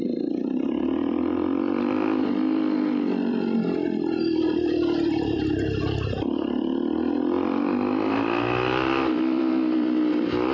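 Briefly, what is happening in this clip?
Bajaj Pulsar NS200 single-cylinder engine running through an SC Project aftermarket exhaust while riding, its pitch climbing and dropping several times as the bike accelerates and eases off.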